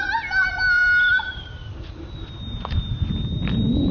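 A child's long, high-pitched held shout that fades out about two seconds in, followed by a low rumble of wind and handling noise on the microphone as the camera swings around.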